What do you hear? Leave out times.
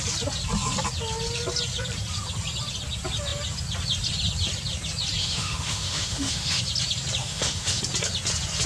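Chickens clucking in short, scattered calls while a hen and her chicks forage, over steady low background noise, with a few brief clicks.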